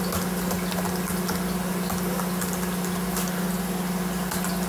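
Typing on a MacBook laptop keyboard: scattered key clicks, with two louder taps, one just after the start and one near the end, over a steady low hum.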